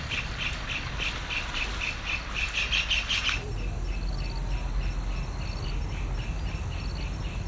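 Outdoor wildlife chirping: a quick run of high chirps, about three a second, then from about halfway a fainter, slower series of chirps over a steady high-pitched hum, all above a low background rumble.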